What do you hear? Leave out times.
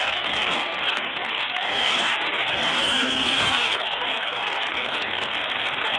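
1968 Chevy pickup's engine running hard under load as it pulls a sled down the dirt track, loud and steady, heard through a phone's microphone.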